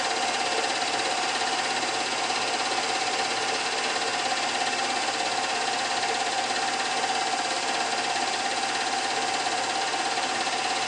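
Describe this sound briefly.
Movie projector running: a steady, unchanging mechanical whirr of its motor and film-advance mechanism.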